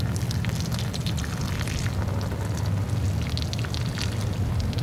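Water running out of the muzzle of an 1853 Enfield rifle-musket held upside down, splashing onto dry ground as a steady hiss of many small splats. It is the soak water being drained from the black-powder-fouled bore.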